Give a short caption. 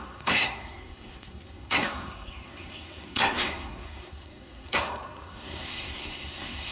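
Metal spatula clacking and scraping against the steel plate of a Camp Chef flat top griddle while folding an omelet: six sharp clanks, each with a short metallic ring, unevenly spaced.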